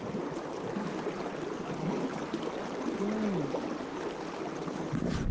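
River current flowing steadily. Just after five seconds in, a couple of loud low thumps, and then the sound cuts off suddenly.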